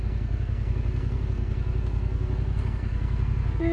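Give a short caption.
Yamaha Tenere 700's parallel-twin engine running through a Yoshimura RS-12 slip-on exhaust with the spark arrestor removed, while riding.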